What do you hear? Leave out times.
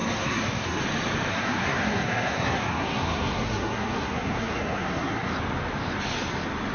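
City transit buses running and pulling out, with a steady wash of engine and road noise.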